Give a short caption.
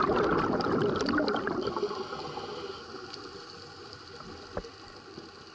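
Scuba diver's exhaled breath bubbling out of the regulator, heard underwater through the camera housing.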